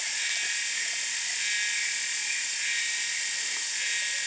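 Rainforest insect chorus: a dense, steady high buzzing, with a higher whine that swells and fades about once a second.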